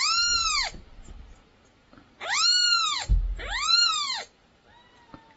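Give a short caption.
Newborn kitten mewing over and over.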